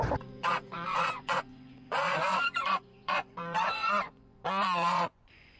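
Waterfowl honking: a run of separate calls, a few short honks at first, then longer calls.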